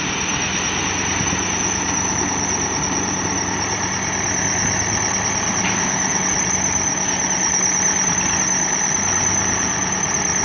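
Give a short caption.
Escorts backhoe loader's diesel engine running steadily.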